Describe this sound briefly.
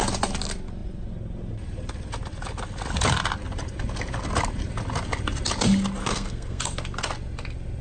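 Hollow plastic toys cracking and crunching under a car tyre on concrete.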